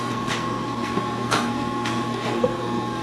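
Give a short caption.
Steady hum and whine of a 16-inch Axelson lathe running under power, its headstock oil pump circulating freshly added oil.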